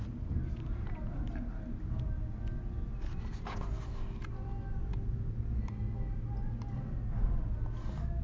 reading poem Pošast ali Metulj? (Mostru o pavea?) by Pier Paolo Pasolini
Ljubljana, Slovenia, 2 July 2015, 18:19